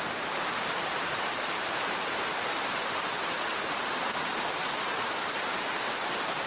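Small headwater creek rushing over rocks through shallow riffles: a steady, even rush of flowing water.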